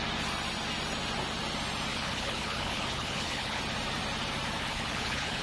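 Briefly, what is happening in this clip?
Large sawmill band saw, belt-driven by a stationary engine, running steadily while a log on the carriage is pushed through the blade. A constant mechanical hum.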